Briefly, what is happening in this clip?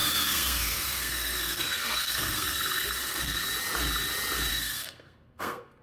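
Cordless drill with a quarter-inch bit boring slowly through the wooden end of a pencil box.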